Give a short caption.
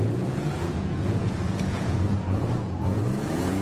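Several demolition-derby minivan engines running and revving at once, their pitches rising and falling over one another, with a few sharp knocks.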